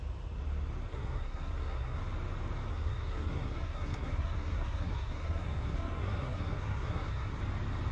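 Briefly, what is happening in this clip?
DAF CF75 310 truck's six-cylinder diesel engine idling steadily.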